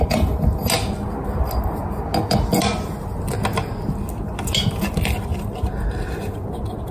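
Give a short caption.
Metal clinks, knocks and scrapes as the cast-iron housing of a condensate pump is handled and fitted onto its motor.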